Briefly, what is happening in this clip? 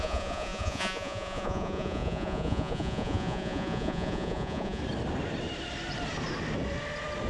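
Go-kart at racing speed, driver's-seat perspective: its motor note rises and falls repeatedly as it accelerates and brakes through the corners, over a dense low rumble.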